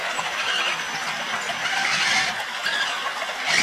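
Electric RC crawler trucks climbing a steep slope of dirt and leaf litter: motor and drivetrain running under load as the tyres scrabble through dirt and dry leaves, growing louder about two seconds in and again near the end.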